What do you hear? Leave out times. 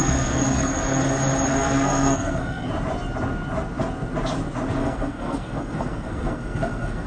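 Hakone Tozan Railway Moha 1 electric railcar No. 107 running.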